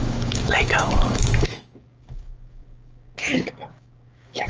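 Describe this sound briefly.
A person whispering close to a microphone, ASMR-style.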